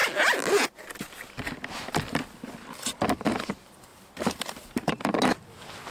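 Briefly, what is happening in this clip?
Camping gear being handled and packed by hand: a string of rustles, scrapes and light plastic knocks at irregular moments, some of them items going into a plastic storage bin.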